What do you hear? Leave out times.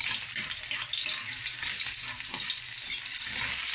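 Chopped garlic sizzling in hot oil in a stainless steel wok, stirred with a metal ladle that scrapes and clicks against the pan.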